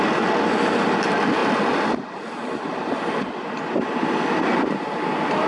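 Fire service pump trucks running their pumps: a steady engine and pump noise, which drops suddenly about two seconds in and then builds back up.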